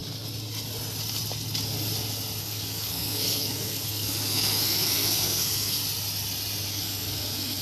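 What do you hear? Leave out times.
Tractor-powered pesticide sprayer at work.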